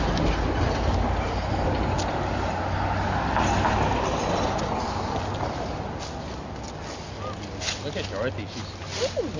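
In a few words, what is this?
traffic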